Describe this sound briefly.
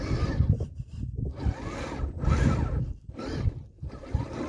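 Redcat Gen8 Scout RC crawler's electric motor and geared drivetrain whining as it drives its plow blade through snow. The sound starts and stops many times with short gaps as the throttle is let off and reapplied.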